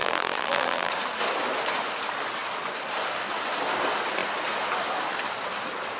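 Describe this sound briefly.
Steady splashing of a jet of water pouring into a pool, with a few light splashes as a polar bear moves in the water.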